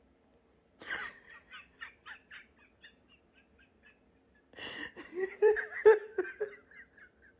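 A person giggling in two bouts, each a quick run of short laughs that trails off; the second bout, starting about four and a half seconds in, is louder.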